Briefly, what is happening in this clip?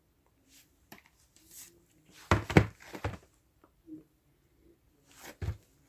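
VHS tapes and their cases being handled: plastic clicks, knocks and rustling in several short bursts with pauses between.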